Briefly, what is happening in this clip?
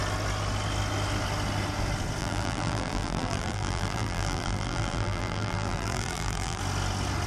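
Swaraj 744 FE tractor's three-cylinder diesel engine running steadily under load as the tractor works its way through deep mud.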